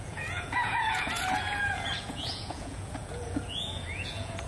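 A rooster crowing once, about half a second in, with short rising chirps from small birds around it.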